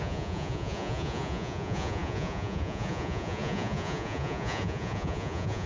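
New York City subway car running through the tunnel, heard from inside the car: a steady rumble of wheels on rails with irregular clacks, one sharper clack nearly five seconds in.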